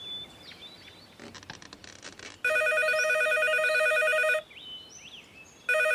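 Telephone ringing: two rapid trilling rings of about two seconds each, the second starting about a second after the first ends. Faint high chirps come before and between the rings.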